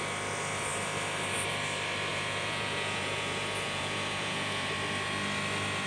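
Steady electric buzz and hum of running aquarium equipment, even and unchanging throughout.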